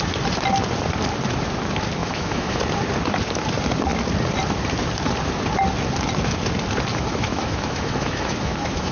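A flock of ewes walking together over a dirt yard: a steady patter of many hooves with scattered small clicks, and one short, sharper sound a little past halfway.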